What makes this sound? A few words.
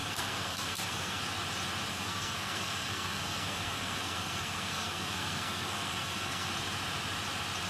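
hand tools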